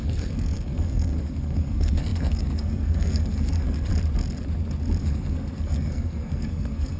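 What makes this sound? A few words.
rolling wheels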